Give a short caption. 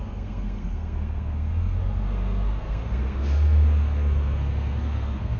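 City street traffic.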